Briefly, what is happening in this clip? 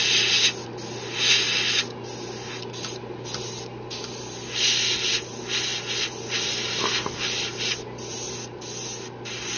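Airbrush spraying paint in repeated short bursts of hiss that start and stop sharply, over a steady low hum.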